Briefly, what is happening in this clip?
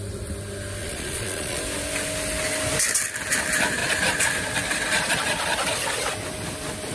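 Yamasu mini pressure washer's motor and pump switching on and running with a steady hum, under a loud hiss of water spray that pulses rapidly in stretches.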